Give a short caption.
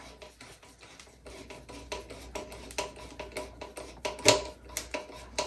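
Phillips screwdriver turning and tightening screws into a bidet seat's plastic mounting plate: quiet, irregular clicks and scratches.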